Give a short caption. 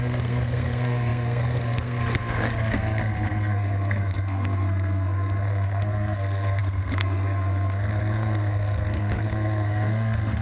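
Racing boat's engine running hard at speed, heard from an onboard camera at water level along with rushing water and wind.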